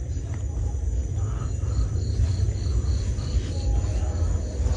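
Insects chirping: a high, rapid pulsed chirp of about five pulses a second through the middle, with a faint steady high trill behind it, over a steady low rumble.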